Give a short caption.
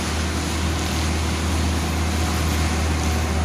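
CAT 299D3 compact track loader's diesel engine running steadily under load, with its CIMAF mulcher head spinning into brush and scattered cracks of wood being chewed up.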